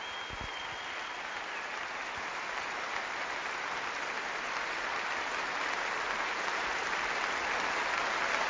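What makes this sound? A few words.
audience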